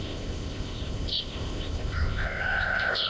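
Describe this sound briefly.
Countryside ambience.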